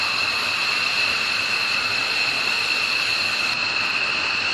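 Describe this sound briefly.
F-15E Strike Eagle jet engines running at idle on the ground: a steady high-pitched whine in two tones over a constant rushing hiss.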